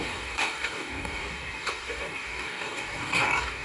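Clicks and knocks of a child's plastic toy front loader being handled and set down: a sharp click about half a second in, a few faint ticks, then a short clatter near the end.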